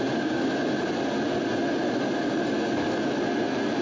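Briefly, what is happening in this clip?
Steady drone of a shop heater.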